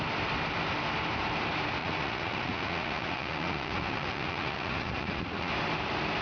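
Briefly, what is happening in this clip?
Large forklift's engine running steadily as it carries a heavy machine.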